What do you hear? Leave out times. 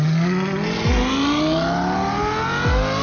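A car's engine pulling away.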